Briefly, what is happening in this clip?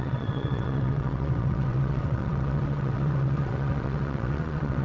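Suzuki Gixxer SF 250's single-cylinder engine running at low speed as the motorcycle rides down a ramp and through an underground car park.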